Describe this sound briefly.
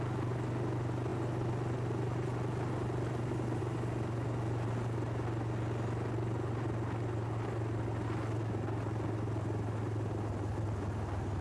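Honda Monkey 125's air-cooled single-cylinder four-stroke engine running at a steady cruising speed while riding.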